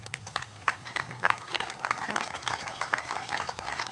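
An audience clapping: many irregular, overlapping hand claps, with a steady low hum underneath.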